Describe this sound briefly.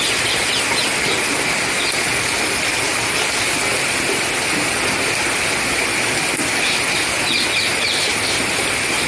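Steady rain falling onto a pond's surface, an even hiss throughout.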